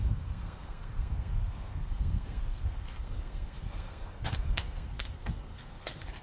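Wind buffeting the microphone, a steady low rumble, with a short irregular run of sharp clicks and taps about four seconds in.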